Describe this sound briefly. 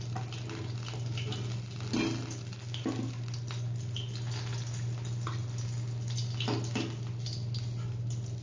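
Besan-battered topshe (mango fish) deep-frying in hot oil in a kadai, sizzling and crackling steadily. A metal spatula scrapes and knocks against the pan as the fried pieces are lifted out.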